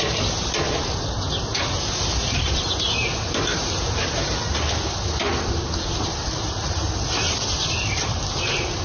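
Food sizzling on a hot barbecue grill: a steady hiss broken by a few sharp clicks, the loudest a little past halfway.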